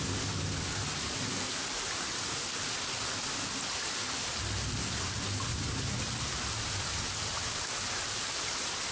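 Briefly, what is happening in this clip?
Thunderstorm: steady rain with several rolls of thunder.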